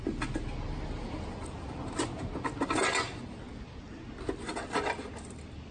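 Scattered light metallic clinks and taps of hand tools on engine parts, in a few short clusters with the loudest near the end, over a steady low hum.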